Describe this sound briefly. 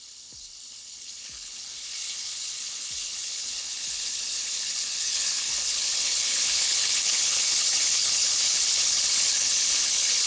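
Steaks searing in hot melted butter in a pan.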